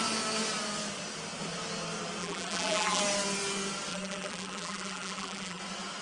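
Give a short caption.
Racing kart engines passing close on a wet track, their high engine notes rising and falling through a corner, with a hiss of water spray thrown up by the tyres. The sound fades as the pack moves away.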